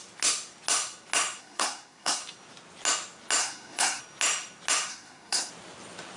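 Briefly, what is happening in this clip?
Hand hammer forging red-hot steel held in tongs on a 200-pound block anvil of three welded 2-inch mild steel plates.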